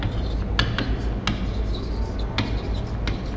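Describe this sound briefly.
Chalk writing on a chalkboard: a string of faint short taps and scrapes as words are written stroke by stroke.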